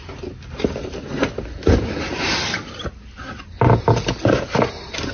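A cardboard product box being opened by hand: a sharp knock about two seconds in, a short sliding rub of cardboard, then a quick cluster of knocks and rustles near the end as the lid comes off.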